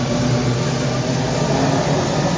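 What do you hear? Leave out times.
Steady background room noise: a constant hiss with a low hum and no clanks or other sudden sounds.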